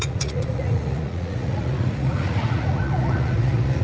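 A steel bar clinks twice against the planetary gears of a tractor's planetary reduction housing early on, over a steady low droning hum.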